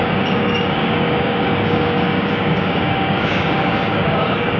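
Steady mechanical rumble with a faint, even hum running through it.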